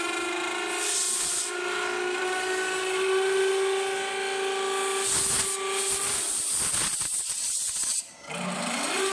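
Horizontal deep-hole drilling machine boring a long twist drill into a spinning wooden wind-instrument blank, with a steady, high whine throughout and repeated bursts of compressed-air hiss from a blow gun clearing chips from the drill. Near the end the sound briefly drops away, then the whine climbs back up in pitch.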